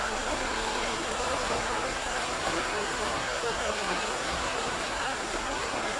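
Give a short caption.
Shallow river rushing steadily over stones and through riffles.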